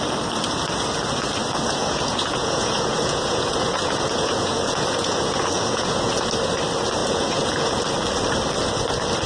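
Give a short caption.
Rain falling in a steady hiss, with many small drops ticking and pattering on surfaces.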